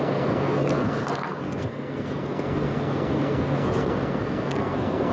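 Steady background rumble with a low hum, picked up close by a clip-on lavalier microphone, with a few sharp clicks and knocks of the mic being handled.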